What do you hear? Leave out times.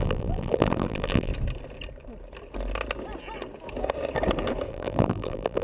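Steady rush of airflow over the hang glider's camera microphone during the final glide.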